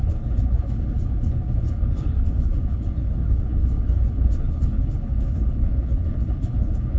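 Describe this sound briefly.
Fingers scratching and rubbing through a Jindo dog's thick coat: a soft, continuous rustle of many small scratchy ticks over a steady low hum.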